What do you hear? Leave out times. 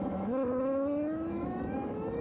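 Traxxas Jato 3.3's small two-stroke nitro engine running.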